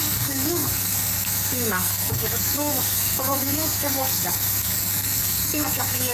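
Sliced mushrooms sizzling with a steady hiss in an oiled frying pan as they are stirred with a wooden spoon, with a voice talking over it.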